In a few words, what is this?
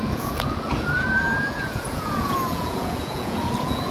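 siren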